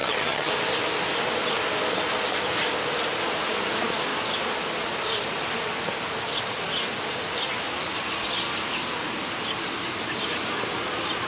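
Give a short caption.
Honey bees buzzing around a hive and water feeder: a steady hum of many wings.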